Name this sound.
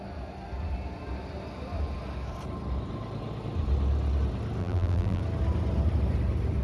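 road train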